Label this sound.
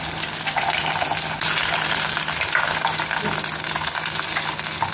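deep frying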